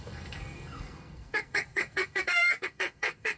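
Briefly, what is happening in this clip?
Hand-held waterfowl call blown by mouth as a joke 'water chicken' call.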